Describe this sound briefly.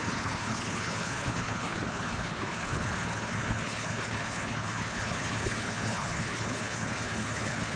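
Diesel engines of John Deere four-wheel-drive articulated tractors running steadily while pulling a stuck, loaded dump truck through a soft field.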